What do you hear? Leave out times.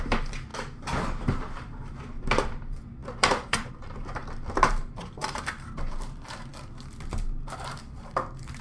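Plastic wrap and foil hockey card packs crinkling and tearing as an Upper Deck collector's tin is unwrapped and emptied, with scattered sharp clicks and knocks of the metal tin and packs being handled.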